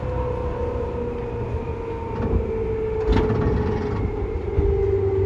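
Seibu 2000 series electric train running, heard from aboard. A motor whine falls slowly in pitch as the train loses speed, over a low rumble of wheels on track. There is a single sharp knock about three seconds in.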